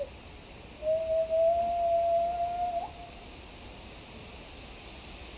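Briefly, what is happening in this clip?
A whistle-like call in the forest quiet: two short pitched blips.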